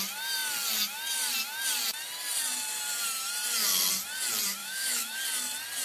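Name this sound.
wood lathe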